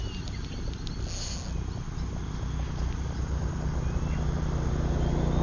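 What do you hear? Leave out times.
Outdoor evening ambience at a pond.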